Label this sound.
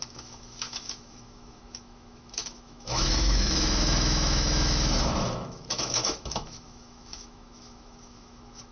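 sewing machine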